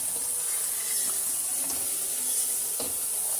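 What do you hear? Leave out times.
Cauliflower pakoras frying in hot oil in a steel wok: a steady sizzle, with a few light clicks of a wire-mesh skimmer against the pan as the pakoras are scooped out.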